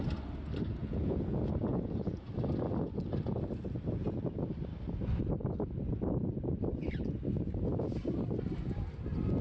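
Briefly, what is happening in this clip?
Wind buffeting the microphone: a heavy, uneven low rumble that swells and drops in gusts.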